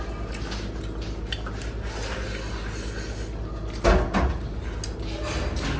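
Eating at a table: food being mixed by hand on metal plates and chewed, with small clicks and rubbing. A louder knock comes about three and a half seconds in, followed closely by a second one.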